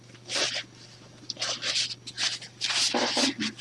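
Satin drawstring pouch rustling as it is handled: a series of soft swishes, sparse at first and closer together in the second half.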